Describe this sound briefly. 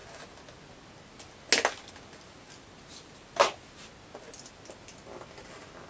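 Sharp taps and knocks from handling and trimming cork track underlay strips on a model railway baseboard.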